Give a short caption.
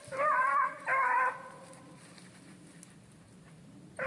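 A hunting hound baying in long, drawn-out calls.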